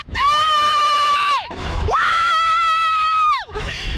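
A rider on a Slingshot reverse-bungee ride screaming twice, each a long, high, held scream of over a second, with wind rushing on the microphone.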